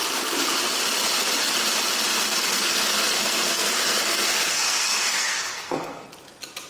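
Small electric blender running steadily, whipping chickpea liquid (aquafaba) into an emulsion while oil is slowly poured in for a vegan mayonnaise. The motor runs down about five and a half seconds in, followed by a few light clicks.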